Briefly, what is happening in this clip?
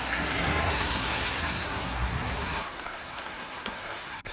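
Rain falling on a wet city street, a steady hiss.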